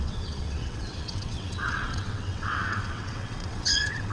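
A crow cawing three times, short harsh calls in the second half, with a brief high chirp just before the last one, over a steady low background hum.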